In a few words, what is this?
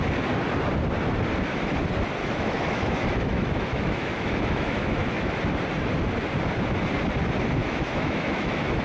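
wind noise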